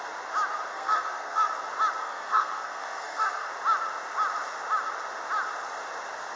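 A bird calling in two runs of about five short calls each, every call rising and falling in pitch, about two a second, over a steady hiss.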